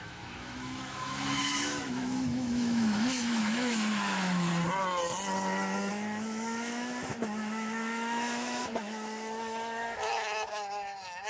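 Rally car engine revving hard, its pitch climbing and dropping with gear changes and lifts, with a couple of sharp cracks from the exhaust.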